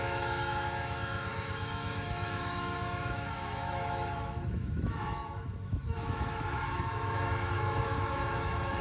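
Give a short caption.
Diesel freight locomotive's air horn blowing four blasts, long, short, long and long, over the steady low rumble of the train.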